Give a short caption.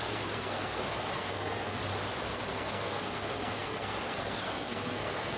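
Rushing water of a stream cascading over rocks.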